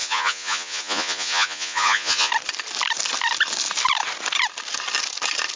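Dense rustling and clicking of a softbox's fabric and frame being handled and assembled, with short high squeaky chirps recurring throughout.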